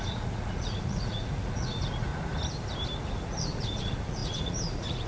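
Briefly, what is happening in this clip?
Wild birds singing.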